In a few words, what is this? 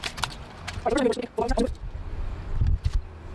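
air rifle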